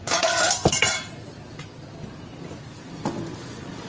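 A brief clatter of metal kitchenware, with a ringing clink, lasting under a second near the start, and a single fainter knock a little after three seconds in.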